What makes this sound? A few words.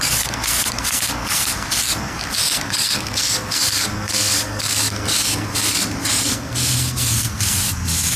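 spray paint can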